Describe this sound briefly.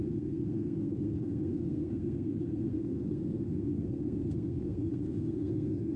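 Jet airliner cabin noise during takeoff and initial climb: engines and rushing air heard from inside, a steady deep noise with no breaks.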